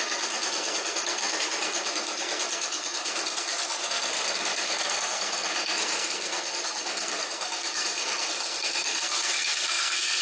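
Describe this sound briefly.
Bowl gouge cutting a spinning casting of green epoxy resin and holly stems on a wood lathe.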